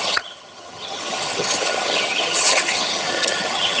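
Outdoor creek-side background noise: a sharp click about a third of a second in, a brief drop to near silence, then a steady even hiss with a few faint high chirps around the middle.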